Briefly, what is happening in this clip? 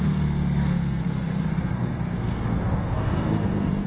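Honda Rebel 250's parallel-twin engine running as the bike leans through tight turns.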